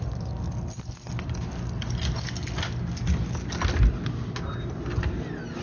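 Close-up handling noise: rustling with rapid light clicking and jingling as the phone is jostled against clothing and carried along.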